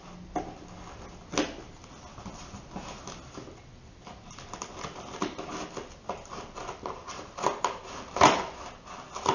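Scissors blade slitting the packing tape along a cardboard box: a scratchy, crackling scrape of tape and cardboard, with a couple of sharp clicks about a half and one and a half seconds in and louder snaps near the end as the box flaps are pulled open.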